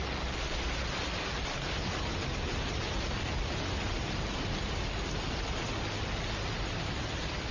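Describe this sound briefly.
Steady rain falling on a surface, an even hiss that slowly fades.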